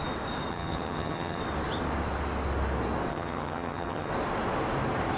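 Canary calling: a thin high whistle held for about two seconds, then a string of about seven short rising notes, a little over two a second. Steady low background noise runs underneath.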